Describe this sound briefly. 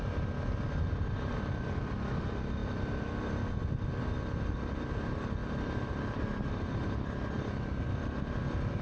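Yamaha Grizzly ATV engine running steadily at a constant cruising speed, with no change in pitch, under a steady rush of riding wind.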